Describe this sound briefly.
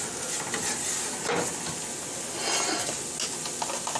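Whisk stirring beef broth into a sizzling flour-and-butter roux in a skillet, making gravy: a steady sizzle under the stirring, with a few sharp knocks against the pan.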